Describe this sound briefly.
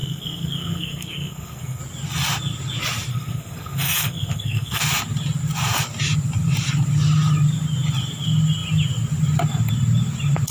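Birds chirping now and then over a steady low hum, with scattered light clicks and taps of seal rings and metal parts being handled as new seals are fitted onto an excavator's hydraulic boom cylinder.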